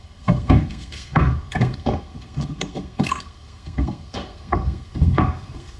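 Irregular knocks and clunks, about eight over a few seconds, from handling a wooden cabinet door and its metal concealed hinge as the hinge is worked into place on the face frame.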